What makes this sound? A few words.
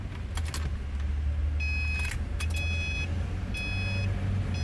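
car engine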